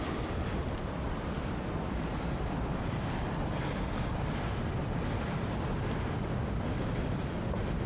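Steady wind rumbling and buffeting on the microphone, with a brief click about seven and a half seconds in.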